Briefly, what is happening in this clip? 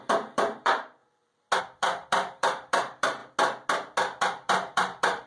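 Hammer tapping the steel inner wheel tub of a Subaru GC8 Impreza's engine bay while the panel is braced from the other side, lightly working around a dent to bring the metal back to shape.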